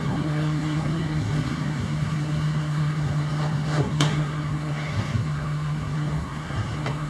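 Old thickness planer running under electric power with a steady low hum, with light knocks about four and seven seconds in.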